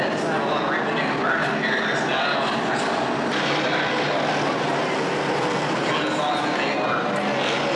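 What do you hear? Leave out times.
A field of NASCAR race trucks' V8 engines running at speed on a dirt oval in a dense, continuous wash of engine noise.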